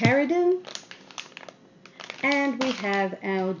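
A woman talking in a small room, with a run of short clicks and crinkles in the gap between her phrases as product bottles and packaging are handled.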